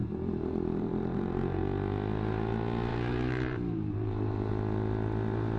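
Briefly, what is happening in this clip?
Suzuki GSX-R150's single-cylinder four-stroke engine running loud through a WRX GP5K1 full-system aftermarket exhaust while riding. It revs up through the gears in repeated rising sweeps, each cut off by a gear change, and falls in pitch when the throttle eases off.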